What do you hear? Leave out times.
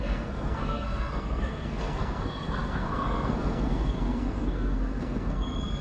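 Slow tunnel-of-love ride boats moving along their channel: a steady low rumble with short, thin high squeals now and then.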